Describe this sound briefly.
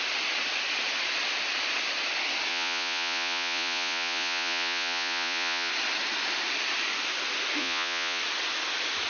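Waterfall's falling water rushing steadily, a continuous hiss-like roar of water.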